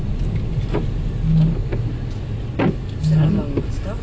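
Steady low rumble inside the cabin of a Mercedes-Benz 220d car, with a sharp click near three seconds and brief low voice sounds toward the end.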